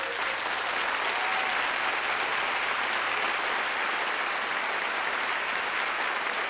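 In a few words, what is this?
applause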